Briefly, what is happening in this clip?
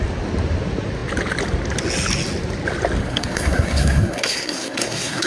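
Wind noise on the microphone over flowing river water.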